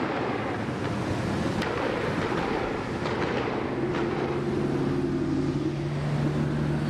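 A line of sports cars rolling slowly past one after another, engines running steadily without revving; a steady low engine hum comes through from about halfway.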